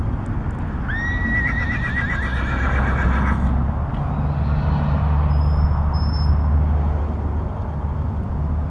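A horse whinnies about half a second in: one call lasting some two and a half seconds that rises sharply at its start and then quavers. A low steady hum sets in under it and carries on.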